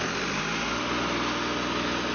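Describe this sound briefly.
Massey Ferguson tractor's diesel engine running steadily, with a fast even firing pulse.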